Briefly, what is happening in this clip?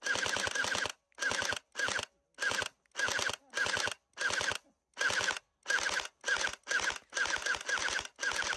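Electric gel blaster firing on full auto.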